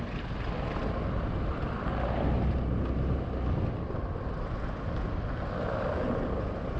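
250cc motorbike running at low speed along a cobbled street: a steady engine sound mixed with the rumble of the tyres over the cobblestones.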